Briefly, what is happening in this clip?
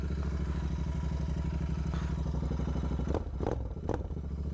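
Royal Enfield 650 parallel-twin engine through an open, barrel-type aftermarket exhaust, heard while riding. It runs at low revs.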